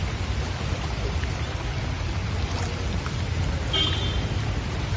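Floodwater flowing steadily, a continuous rushing noise with a heavy low rumble. A brief high chirp sounds about four seconds in.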